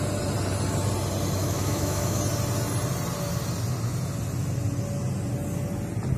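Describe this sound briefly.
Large crawler excavator's diesel engine running steadily, with a held, even whine over the engine hum.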